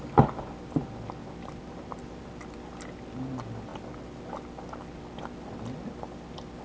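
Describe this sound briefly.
Java macaque chewing pot roast with her mouth and cheek pouches packed full: faint wet mouth clicks and smacks.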